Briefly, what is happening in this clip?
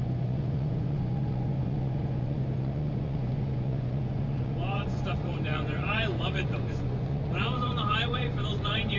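Steady low drone of a semi truck's diesel engine and road noise heard inside the cab at highway cruising speed.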